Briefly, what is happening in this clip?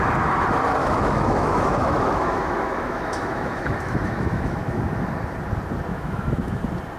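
Electric commuter train running slowly on the depot tracks.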